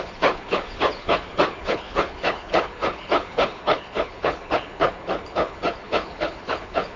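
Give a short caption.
GWR two-cylinder 4-6-0 steam locomotive No. 2999 'Lady of Legend' working a train.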